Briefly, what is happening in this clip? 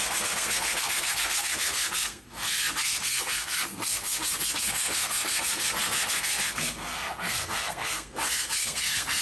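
120-grit sandpaper rubbed by hand over chalk-painted upholstery fabric on a chair seat, in rapid back-and-forth strokes with a few brief pauses.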